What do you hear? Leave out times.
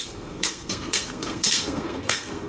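A hand hammer strikes a handled cutting chisel set on the edge of a leaf-spring steel knife blade, which rests on a steel post anvil.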